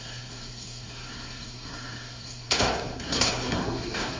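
A faint steady hum, then about halfway through two loud bursts of clattering and knocking, followed by a few lighter clicks, as hardware and the garden cart's plastic panels are handled during assembly.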